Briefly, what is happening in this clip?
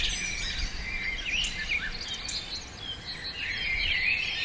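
Many forest birds chirping and calling in a steady chorus of short, high notes, over a low rumble.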